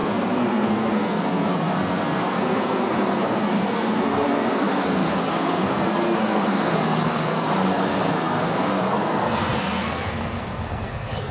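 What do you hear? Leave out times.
International Harvester super stock pulling tractor's engine running at full power under the load of a pulling sled, its note wavering up and down as the tractor pulls.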